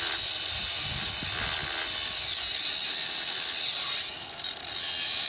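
Battery-powered angle grinder with a cutoff wheel cutting through steel rebar: a loud, steady, high grinding whine. It eases off briefly about four and a half seconds in, then bites into the steel again.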